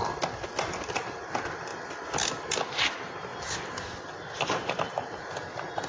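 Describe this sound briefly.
Scattered light clicks and knocks of hand work on a transfer case as it is being put back together.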